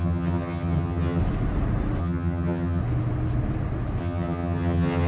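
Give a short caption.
Ride noise inside a moving San Francisco Muni city bus: a steady drivetrain hum and road rumble.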